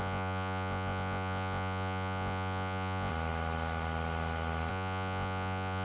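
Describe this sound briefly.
Tata-branded portable car tyre inflator's small electric compressor running with a steady, even hum as it pumps up an under-inflated car tyre, working against the rising tyre pressure.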